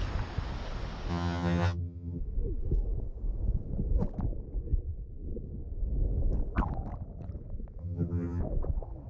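Breaking surf and wind rushing on a waterproof action camera's microphone. About one and a half seconds in, the sound cuts abruptly to a muffled sloshing of water close around the camera, with scattered sharp splashes.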